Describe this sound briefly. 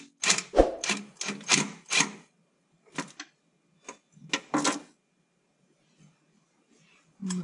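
A hand ratchet clicking in a quick even run of about ten strokes.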